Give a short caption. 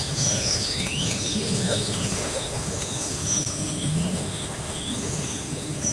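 Several wild birds calling: short high thin whistles and quick chirping trills over a faint background hum.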